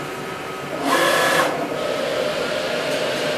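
Roland cutting plotter running a perforated cut: a brief carriage stroke at the start, then a longer whirring move of the cutting carriage with a faint motor whine about a second in, settling into a faint steady hum.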